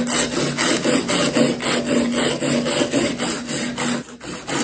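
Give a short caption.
Hand sanding inside the slots of an ash goblet stem: abrasive paper on a thin stick rubbed in rapid back-and-forth strokes against the wood.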